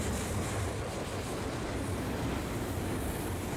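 Double-stack container freight train's well cars rolling past on the adjacent track: a steady rumble and rattle of steel wheels on the rails.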